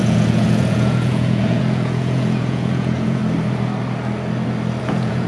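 A steady, low engine hum with an even hiss over it, easing off slightly toward the end.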